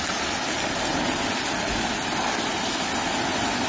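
Water gushing from a hose and splashing onto black plastic mulch: a steady splashing hiss.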